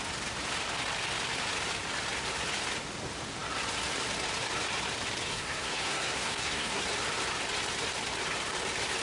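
Semogue 830 boar-bristle shaving brush swirled over a tin of Barrister and Mann Seville shaving soap, a steady faint hiss with a brief lull a little over two and a half seconds in. The brush is being loaded with soap, ahead of face lathering.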